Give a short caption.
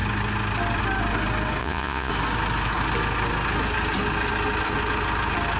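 A heavy engine idling steadily with a constant low hum, and a couple of light clicks over it.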